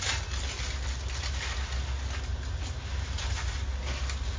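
Indomie instant-noodle plastic packet crinkling and rustling in the hands as it is torn open and handled, over a steady low rumble.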